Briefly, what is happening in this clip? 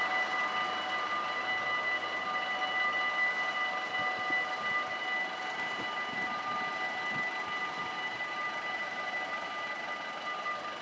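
Dutch level-crossing warning bells ringing continuously in a fast, even, steady ring, warning of an approaching train.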